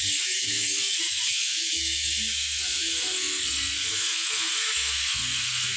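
Stainless-steel stovetop pressure cooker letting off steam in a loud, steady hiss, a pressure-cooker "whistle": the beef inside is cooking at full pressure.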